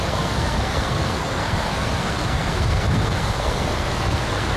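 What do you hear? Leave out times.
Steady outdoor rushing hiss with an uneven low rumble of wind on the microphone.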